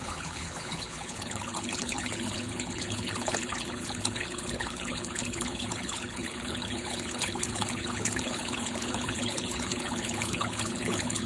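Water trickling and splashing steadily as it flows out of a pump-fed biological filter into a fish pond, over a faint steady low hum.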